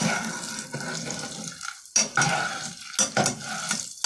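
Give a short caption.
Metal spatula stirring and scraping popcorn kernels in hot ghee in a saucepan.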